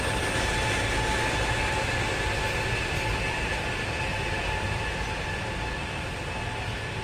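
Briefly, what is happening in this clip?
A passenger train's coaches roll past slowly as it brakes into a station, the rolling noise gradually dying down as it slows.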